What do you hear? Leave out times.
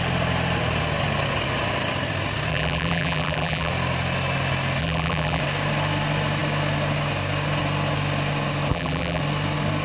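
Small tractor's diesel engine running steadily under load as it pulls a rotary tiller through a flooded paddy field.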